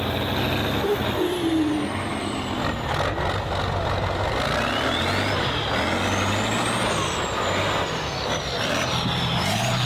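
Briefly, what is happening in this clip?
Heavy six-wheel-drive trial truck's diesel engine, revved hard again and again as the truck works through sand, its pitch climbing and dropping with each push.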